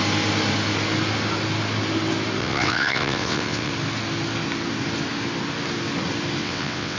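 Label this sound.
RC car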